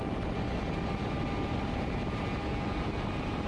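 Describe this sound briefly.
Motorcycle engine at highway cruising speed under heavy wind rush on the microphone.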